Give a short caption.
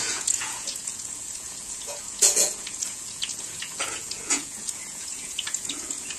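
Corn fritters deep-frying in hot oil, a steady sizzle, while hot oil is ladled over fritters stuck to the pan's sides.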